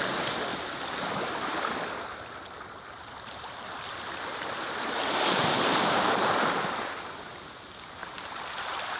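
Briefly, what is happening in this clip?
Sea surf.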